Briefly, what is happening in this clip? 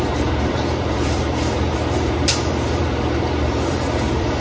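Steady low room hum, with a few faint soft clicks.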